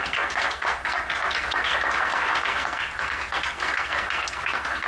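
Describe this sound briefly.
A roomful of people applauding.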